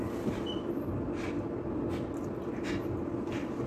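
A man chewing a soft bite of cooked elk testicle with faint, irregular mouth sounds over a steady low hum, and a small click near the end.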